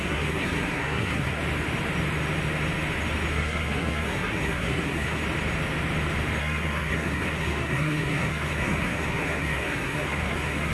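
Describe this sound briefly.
A boat's engine running steadily with a low hum, under a constant rush of wind and water.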